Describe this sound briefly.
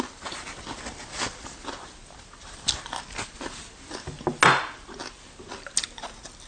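Chewing and crunching of crisp raw vegetables.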